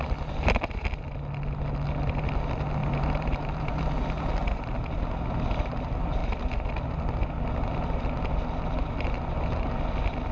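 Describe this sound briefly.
Motorbike engine running steadily at cruising speed under heavy wind rush on the microphone. The sound dips for a moment.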